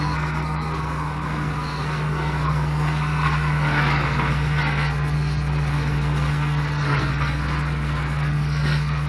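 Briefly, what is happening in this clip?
A tractor engine running with a steady low drone as the tractor drives along a field track.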